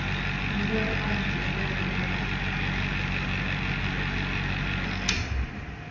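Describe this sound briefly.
Benchtop vortex mixer running with a small glass vial held down in its rubber cup: a steady motor hum as the vial's contents are mixed.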